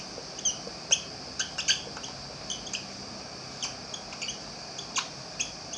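Whiteboard marker squeaking across the board as words are written: short, high, irregular squeaks, a few a second.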